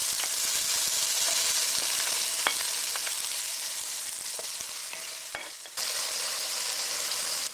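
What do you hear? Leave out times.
Chopped red onions sizzling in hot canola oil in an aluminium pot, with a wooden spoon stirring them and clicking against the metal now and then.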